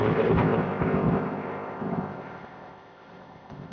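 A roll of thunder that starts suddenly loud and dies away over about four seconds.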